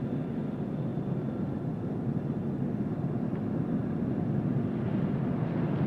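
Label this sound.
engine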